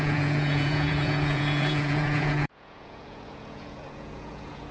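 Electric blender motor running steadily with a hum and whir, blending a banana milkshake; it cuts off abruptly about two and a half seconds in, leaving faint street background noise.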